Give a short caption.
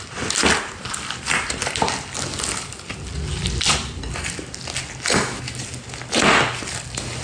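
Orange slime full of foam beads being stretched and kneaded by hand.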